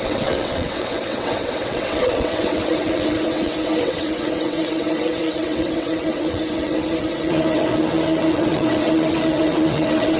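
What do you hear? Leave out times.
CNC vertical lathe turning a large forged steel ring: the tool cutting steel under flowing coolant, heard as a steady machine noise with several held tones and a high hiss.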